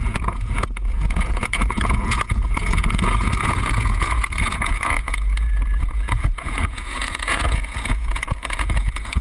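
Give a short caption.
Wind buffeting the microphone of a camera mounted on a hang glider's control frame: a loud, steady low rumble with irregular short knocks.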